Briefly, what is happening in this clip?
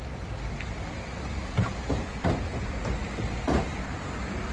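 Footfalls and hand knocks on the wooden boards of a playground climbing structure as a child scrambles up it.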